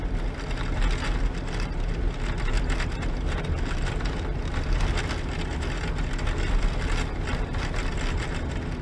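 Inside a vehicle's cab on a dirt road: steady engine drone and low tyre rumble, with irregular knocks and rattles as it goes over bumps.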